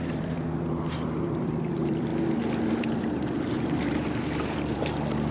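A steady low engine drone under wind and water noise, with two brief faint clicks.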